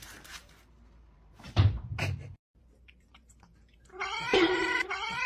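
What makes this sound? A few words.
cat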